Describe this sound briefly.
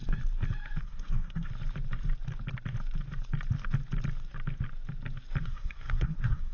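Mountain bike descending a rough woodland trail, heard from a camera on the bike: a constant low rumble of wind and tyres with dense rattling and knocking as the bike hits roots and rocks.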